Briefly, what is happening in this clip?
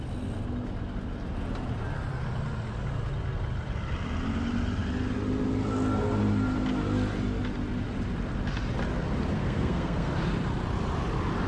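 Street traffic.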